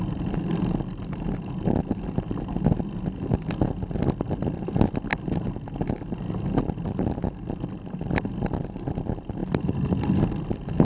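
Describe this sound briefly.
Road bicycle climbing slowly up a steep grade, heard through a handlebar-mounted action camera: a steady low rumble with frequent irregular clicks and rattles.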